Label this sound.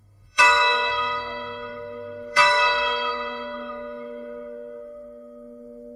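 church bell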